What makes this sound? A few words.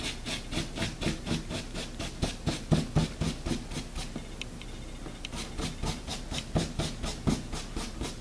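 plastic wrap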